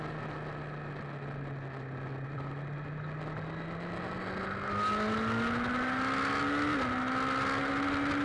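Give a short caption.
Sport motorcycle engine heard from on board at track pace.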